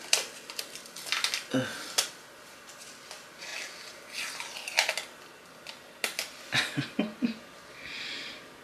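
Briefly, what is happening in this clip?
A peel-off face mask being pulled off the skin in strips: irregular sticky crackles and small tearing clicks, coming in clusters.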